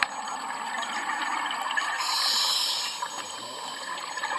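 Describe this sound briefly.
Scuba diver breathing through a regulator underwater.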